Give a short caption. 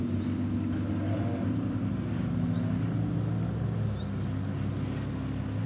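Ferrari F40's twin-turbo V8 running at low revs as the car pulls away and moves slowly, with a steady low engine note.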